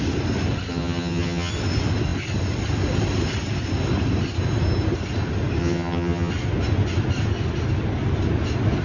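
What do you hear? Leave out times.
Freight train passing.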